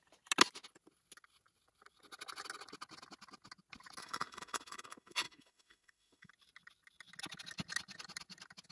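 Hand tap in a T-handle tap wrench cutting 1/4-28 threads in a phenolic router insert plate: quiet, intermittent scratching as the tap is turned, in several short spells. A sharp click sounds under half a second in.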